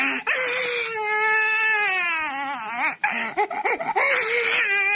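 A baby crying: long wailing cries that slide up and down in pitch, broken by short gasps and choppy sobs about three to four seconds in.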